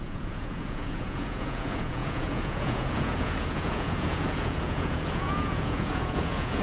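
A boat under way: a steady engine hum under water rushing past the hull, with wind buffeting the microphone.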